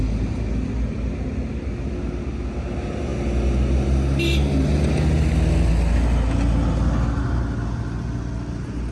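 Road traffic: car engines and tyres going past in a steady low rumble that swells about four to six seconds in as a vehicle passes. A short high chirp sounds about four and a half seconds in.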